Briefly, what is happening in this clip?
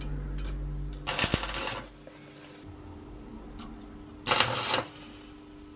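Stick (arc) welder striking short arcs on a small steel part.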